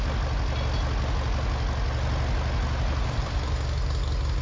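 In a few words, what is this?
tractor engine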